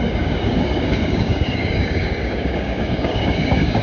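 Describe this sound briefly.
NJ Transit commuter train coaches rolling past close by, their wheels running steadily on the rails with irregular clacks.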